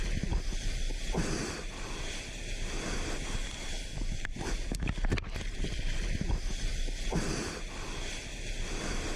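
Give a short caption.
Seawater splashing and wind buffeting against an action camera's microphone while surfing: a steady rumbling rush broken by many sudden splashes and hits.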